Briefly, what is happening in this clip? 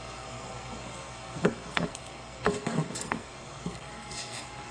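Kitchen knife and vegetables knocking and tapping on a plastic cutting board in scattered, irregular strikes.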